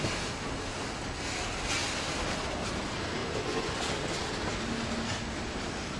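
Union Pacific intermodal freight train's double-stack container well cars rolling past: a steady rumble of steel wheels on rail, with irregular clacks as the wheels cross rail joints.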